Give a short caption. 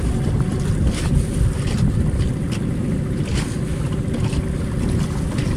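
Wind buffeting the microphone over the rush of water along the hull of a small boat under way in choppy sea, with scattered short splashes.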